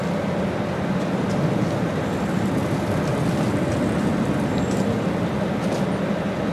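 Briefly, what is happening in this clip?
Steady drone of vehicle engines and road traffic, with a low hum that does not change, and a few faint ticks.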